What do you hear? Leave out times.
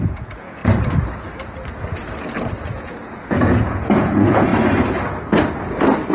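Rattling, knocking and scraping of a push lawn mower being wheeled and shifted about on concrete.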